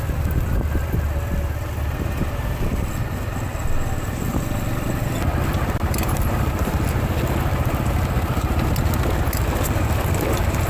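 Small automatic scooters running slowly down a rough gravel and dirt track, engine rumble mixed with tyres rolling over loose stones and scattered sharp clicks, with a louder knock about three and a half seconds in.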